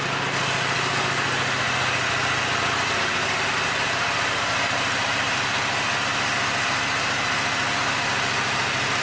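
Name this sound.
motorcycle engine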